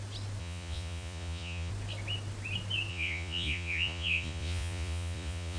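A songbird singing: a few thin single chirps, then from about two seconds in a quick, twisting run of high chirps and twitters lasting about three seconds. A steady low hum runs underneath.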